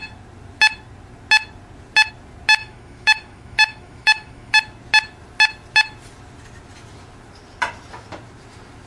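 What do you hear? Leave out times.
Teknetics Gamma 6000 metal detector giving short, same-pitched target beeps as a coin is swept over its search coil.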